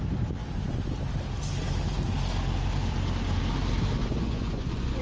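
Red Freightliner Cascadia semi-truck's diesel engine running as the tractor-trailer drives up and passes close by, with a rushing hiss of tyres and air that builds up from about one and a half seconds in. A brief tone sounds near the end.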